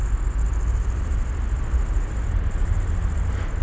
Bergius-/Willstätterstr., Neukölln, Berlin - industrial area, intense crickets
indistrial area at yet closed Bergiusstr., signs of ongoing construction works. evening ambience, intense crickets at the fence alomg the street.
(Sony PCM D50, DPA4060)